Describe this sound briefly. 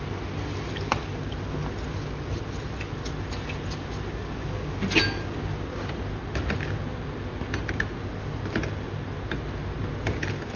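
Scattered light clicks and knocks of gloved hands handling tools and a plastic bowl of oxalic acid rust-removal solution, over a steady low hum.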